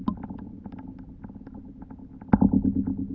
Sudeikių sen., Lithuania, paracord installed
christmas eve listening to paracord installation while drinking green tea in the wood. 15 m long paracord rope tightened between two trees with contacy microphobes atached. light snow.